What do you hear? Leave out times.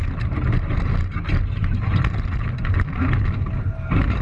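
A competition robot heard from a camera mounted on it.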